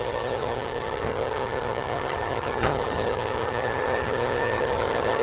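Steady fan-like hum of an air-conditioning blower inside an armoured vehicle's cabin, with one short knock about two and a half seconds in.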